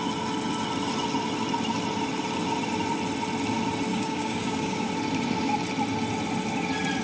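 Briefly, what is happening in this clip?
Metal lathe running while a high-speed-steel tool bit parts off a threaded stud bolt under flowing coolant. A high whine that slowly falls in pitch rides over the machine's hum.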